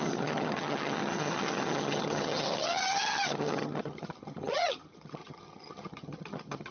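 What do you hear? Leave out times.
Alpine coaster sled running fast along its rails, with wind on the microphone.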